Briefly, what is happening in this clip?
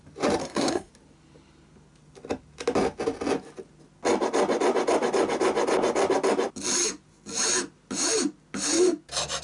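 A hand file rasping on the wooden neck joint of a violin, taking wood off so the neck sits lower and points to the centre of the body. It comes in three long runs of quick strokes.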